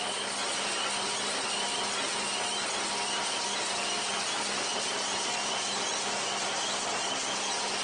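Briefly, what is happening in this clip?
John Deere 336 small square baler running steadily as it picks up and bales hay, behind a John Deere 3020 tractor's engine, an even machine noise with a constant hum throughout.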